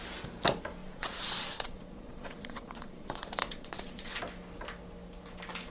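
Plastic wrapper of a nut-and-seed snack bar crinkling faintly in the hand as it is held and turned over, with a sharper click about half a second in.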